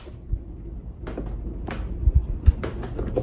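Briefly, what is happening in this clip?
Scattered light clicks and knocks from hands handling an opened battery's metal case and front panel.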